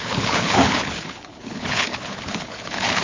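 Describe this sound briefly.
Woven plastic sacks and a plastic bag rustling and crunching as they are handled and pulled out of a van's load space, in several loud bursts, with footsteps crunching in snow.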